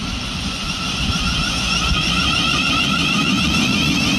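Thameslink Class 700 electric multiple unit running in along the platform: wheels rumbling on the rails under a steady electric whine from its traction equipment, growing louder as it draws alongside.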